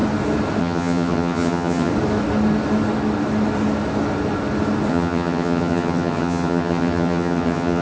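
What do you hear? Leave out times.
Sancassiano spiral mixer running with its steel bowl turning: a steady mechanical hum with a constant low drone.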